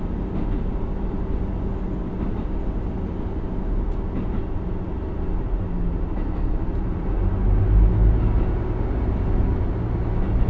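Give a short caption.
Cummins NTA855-R1 diesel engine of a KiHa 75 railcar running under the floor, heard from inside the cabin directly above it.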